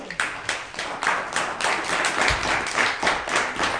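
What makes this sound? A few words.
audience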